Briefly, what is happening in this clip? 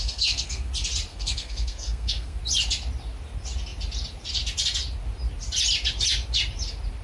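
Small wild songbirds chirping again and again in short calls.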